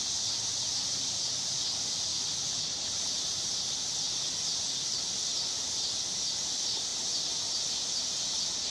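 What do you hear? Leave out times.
Chorus of insects such as crickets or cicadas.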